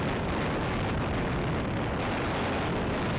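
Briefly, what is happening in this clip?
Strong wind buffeting the camera microphone, a loud, steady rush that overlays waves breaking and washing up on the sand.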